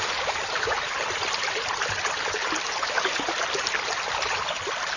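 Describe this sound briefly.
Shallow stream flowing over stones, a steady, even trickle and splash of water.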